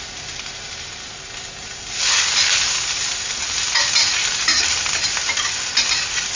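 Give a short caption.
Chopped onion sizzling in hot oil in a stainless steel wok, with a metal spatula scraping and clicking against the pan as it is stirred.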